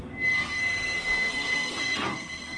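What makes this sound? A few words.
elevator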